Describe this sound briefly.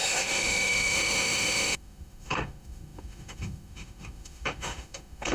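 Bandsaw running and cutting through a block of black wood for handle stock: a steady whine over the hiss of the blade.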